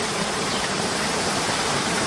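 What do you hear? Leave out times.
Steady rush of a waterfall cascading over rocks, with a faint steady insect buzz and a few short high chirps.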